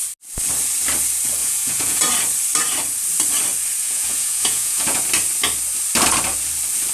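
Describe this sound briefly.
Carrots, peas and potatoes frying with spices in a metal kadhai, with a steady sizzle, while a metal spatula stirs and scrapes against the pan in irregular clacks.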